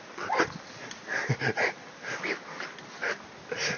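A dog making a series of short, faint sounds at irregular intervals.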